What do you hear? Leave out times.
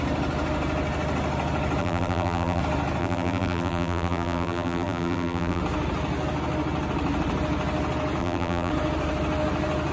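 Screw-type charcoal briquette extruder running steadily under load, a constant machine drone with a steady hum, as it pushes out continuous charcoal rods.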